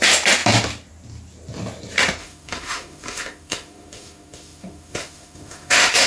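Tarot cards being drawn and laid down on a table: sharp card snaps and slaps in a cluster near the start, a few light clicks in the middle, and another cluster near the end.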